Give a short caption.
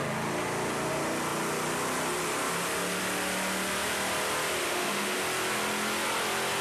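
Turbocharged Ford Coyote 5.0 V8 running loud and fairly steady on a chassis dyno.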